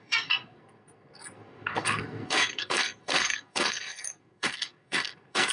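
Claw hammer striking and breaking ceramic teacup pieces into small shards on a board: a string of sharp strikes, a few early on and then about two a second.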